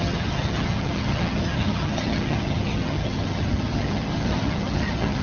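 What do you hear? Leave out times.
Covered hopper and tank wagons of a long freight train rolling past close by: a steady, unbroken rumble of steel wheels running on the rails.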